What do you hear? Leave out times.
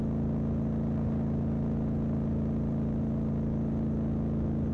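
Triumph Scrambler 1200 XC's parallel-twin engine cruising at steady revs.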